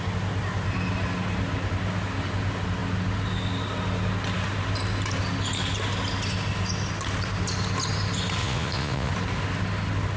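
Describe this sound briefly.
Badminton doubles rally.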